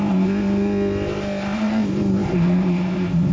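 1993 Honda Civic Si's four-cylinder engine pulling under acceleration. Its pitch climbs slowly and drops at gear changes, most clearly near two and a half seconds in.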